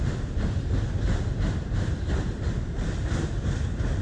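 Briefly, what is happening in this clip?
Freight train cars (autoracks and tank cars) rolling past on the rails with a steady, loud rumble of wheels on track.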